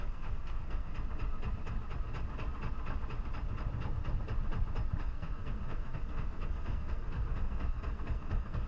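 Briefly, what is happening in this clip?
Boat motor running at slow trolling speed, with water and wind rushing past; a fast, even ticking runs through it.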